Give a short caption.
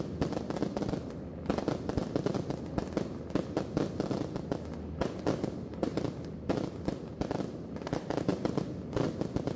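Firecrackers going off in a dense, continuous rapid crackle of sharp bangs, dipping briefly a few times before picking up again.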